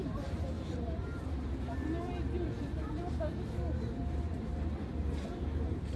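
Background chatter of several people's voices, none close or clear, over a steady low rumble.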